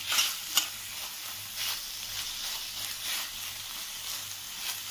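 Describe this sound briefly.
Diced vegetables frying in ghee in a metal pan: a steady sizzle.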